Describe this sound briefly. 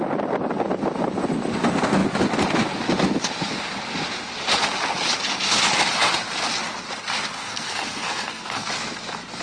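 Wind noise on the microphone over a car driving slowly on a snow-covered road, steady throughout.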